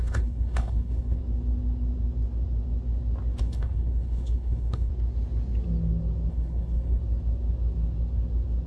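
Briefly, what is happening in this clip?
A steady low hum, with a handful of sharp clicks standing out above it.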